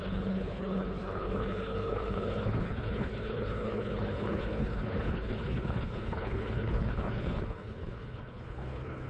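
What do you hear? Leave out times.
Yamaha Aerox scooter's single-cylinder engine running at road speed, with wind rushing over the microphone.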